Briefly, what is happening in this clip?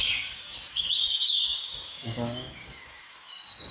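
Several forest birds singing and calling at once: overlapping high chirps, whistled notes and rapid trills.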